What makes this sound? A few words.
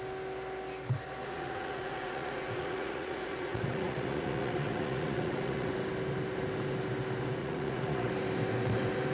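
engine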